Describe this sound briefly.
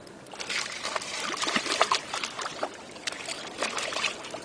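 Water lapping and sloshing against a small boat's hull, heard through a camera lying on the deck.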